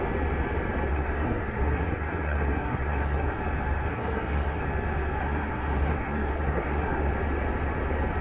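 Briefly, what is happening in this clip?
Steady low rumble of a bus's engine and road noise heard from inside the vehicle.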